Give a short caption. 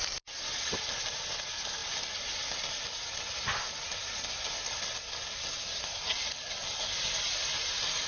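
A steel spoon scrapes and taps against a black iron kadai as onion masala is stirred, giving many short sharp clicks.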